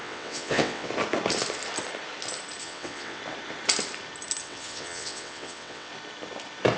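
Scattered rustling and light metallic clinks as a Sphynx cat in a metal-studded collar scrambles after a string toy, with one thump near the end.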